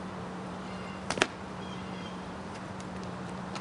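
A cat leap done the wrong way, with the hands hitting a stone wall first and the feet slamming in after, which is unsafe. It makes one sharp impact about one and a half seconds in, followed by a few faint scuffs as he climbs up the wall, all over a steady low hum.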